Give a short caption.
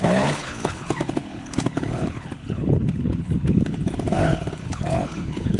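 Trials motorcycle engine blipped and revved in short bursts, rising and falling, as it climbs a rocky section, with scattered knocks.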